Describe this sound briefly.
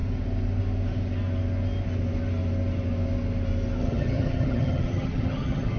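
Fendt 920 Vario tractor's MAN six-cylinder diesel engine running steadily under way on the road, heard from inside the cab as an even drone.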